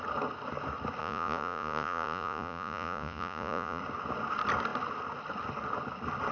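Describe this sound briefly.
Wind buffeting the microphone over water rushing and splashing around a double surfski as it is paddled out through breaking surf, with irregular splashes from paddle strokes and waves.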